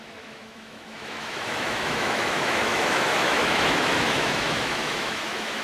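Rushing, splashing water: a steady noise that swells up about a second in, is loudest near the middle and eases off toward the end.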